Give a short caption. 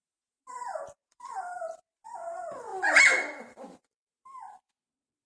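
Very young Doberman puppies squealing and whining in short calls that fall in pitch: four or five in a row.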